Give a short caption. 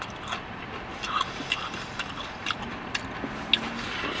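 A person eating from a takeout burrito bowl: scattered clicks and scrapes against the container, with chewing.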